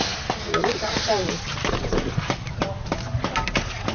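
Scattered sharp clicks and knocks from cooking utensils, with indistinct voices in the background.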